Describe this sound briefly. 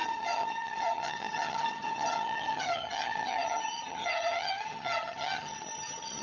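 Steel train wheels squealing against the rails as a train rolls by. A steady high squeal runs throughout.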